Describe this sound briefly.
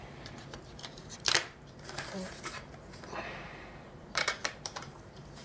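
Hands handling a small pocket-radio circuit board and its plastic case: several sharp clicks and taps.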